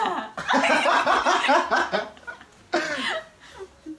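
A woman laughing in quick repeated bursts, about six or seven to the second, with a shorter laugh about three seconds in.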